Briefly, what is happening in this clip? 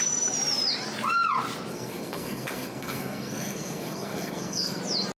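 Birds chirping in short arched calls.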